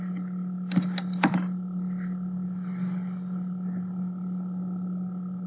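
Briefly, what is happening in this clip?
A steady low hum with overtones, unchanging throughout.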